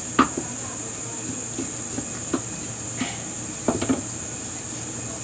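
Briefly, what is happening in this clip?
Metal lid of a large aluminium cooking pan clanking against the pan as it is handled and set back down. There are several sharp clinks.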